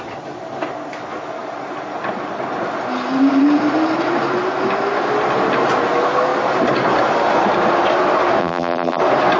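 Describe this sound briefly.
Yukarigaoka Line 1000 series rubber-tyred people mover heard from inside a passenger car as it pulls away.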